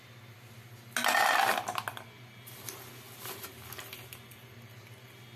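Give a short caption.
In-shell peanuts washed by hand in a steel bowl of water: water sloshing and splashing while the wet shells rub and clatter against each other and the bowl.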